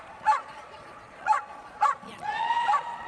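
Dogs barking: about five short, sharp barks half a second to a second apart, with a longer held cry about two and a half seconds in.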